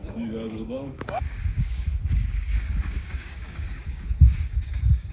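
Wind buffeting the microphone: an uneven low rumble that rises and falls in gusts, setting in about one and a half seconds in and swelling strongest near the end.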